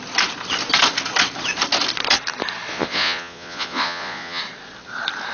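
Children scrambling into a hiding place: a quick flurry of scuffling taps and knocks with two short high squeaks in the first couple of seconds, then softer rustling and shuffling.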